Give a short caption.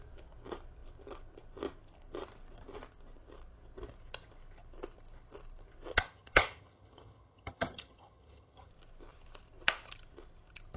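Person crunching and chewing a mouthful of crispy rice cracker (bánh đa) topped with green mango and shrimp salad: irregular sharp crunches between quieter chewing.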